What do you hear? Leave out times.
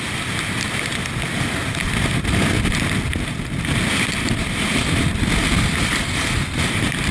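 Rough open-sea noise on a ship's deck: waves breaking against the hull and wind buffeting the microphone in a steady rush.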